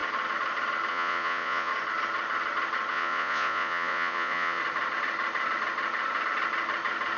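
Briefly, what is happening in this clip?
A steady mechanical hum from a running machine, even in level and pitch.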